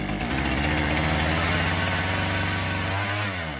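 Falcon 73cc two-stroke chainsaw engine catching and running for about three seconds, then slowing and dying near the end. This is the fault shown: the saw starts and then shuts off on its own, which the mechanic puts down to poor petrol supply from the fuel filter or the carburettor.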